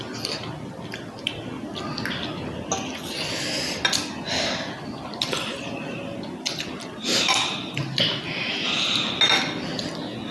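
Metal forks clinking against glass bowls while noodles are eaten and slurped, with a few sharper clinks in the second half.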